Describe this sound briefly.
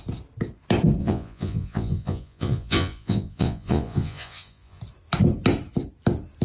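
A fork mixing crumbly pie-crust dough in a glass bowl: quick scraping strokes and clinks against the glass as ice water is worked into the flour and shortening.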